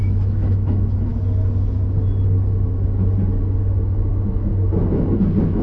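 Steady low hum and rumble of a running vehicle, with a louder, busier stretch about four and a half seconds in.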